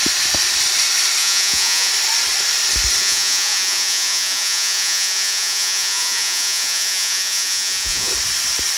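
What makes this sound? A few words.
robot vacuum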